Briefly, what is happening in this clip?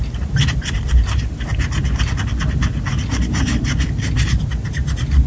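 A fine brush scratching and tapping in a small glass dish of shell gold, mixing the gold with the drops of liquid just added.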